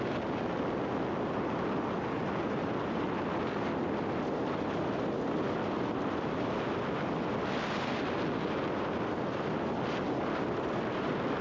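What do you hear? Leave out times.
Steady wind rush over the microphone, mixed with tyre and road noise from a scooter riding at road speed.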